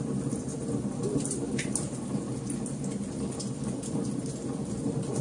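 Wood logs burning in a fireplace: a steady low rumble of the fire with scattered sharp crackles and pops, several close together about one and a half seconds in.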